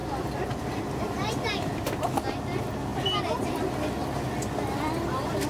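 City bus engine running with a steady low rumble, heard from inside the passenger cabin, with faint passenger voices over it.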